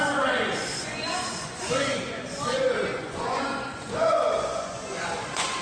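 Indistinct voices talking throughout, with a single sharp click near the end.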